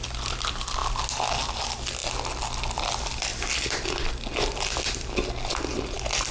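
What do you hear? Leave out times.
A person eating bossam: chewing and crunching bites of boiled pork wraps, with irregular crinkling and rustling as the food is handled.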